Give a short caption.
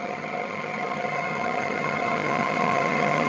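A freight train hauled by an ES 64 F4 electric locomotive approaches and passes through the station.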